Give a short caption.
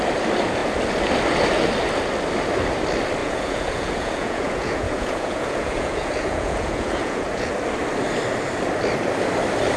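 Sea surf washing and churning around shoreline rocks, a steady rushing.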